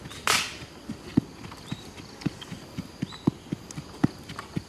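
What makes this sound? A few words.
knocking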